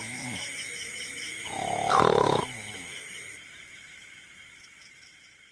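Night insects such as crickets chirping in steady, pulsing high trills, with two louder drawn-out animal calls falling in pitch, one at the start and a louder one about two seconds in. The sound fades out to silence near the end.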